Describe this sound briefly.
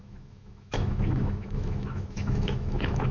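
Close-up mouth sounds of eating a squeezed tube of matcha bubble-tea jelly: sucking the soft jelly from the tube and chewing it, with irregular wet clicks and smacks.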